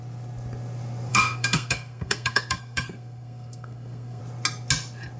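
A spoon clinking and scraping against a dish while tomato sauce is spread thinly over the bottom of a baking dish: a quick run of light clinks starting about a second in, and a few more near the end, over a steady low hum.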